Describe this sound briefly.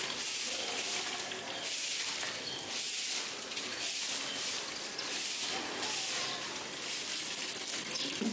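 A bicycle being wheeled along on foot.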